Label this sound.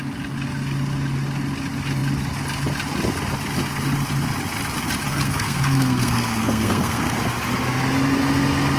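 combine harvester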